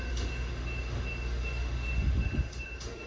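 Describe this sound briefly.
Railroad crossing warning bell ringing steadily while the signals flash, over a low, unevenly pulsing rumble.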